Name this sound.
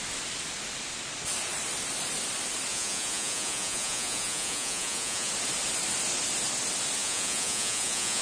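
rain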